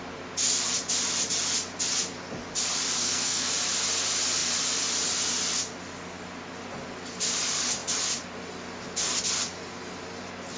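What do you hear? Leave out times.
Gravity-feed air spray gun hissing in many short bursts as the trigger is pulled and released on each pass.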